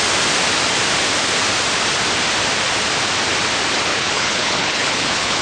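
Steady, loud hiss of static noise across all pitches, with no speech or other sound over it.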